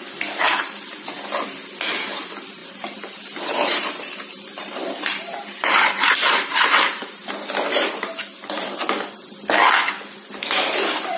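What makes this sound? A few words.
spatula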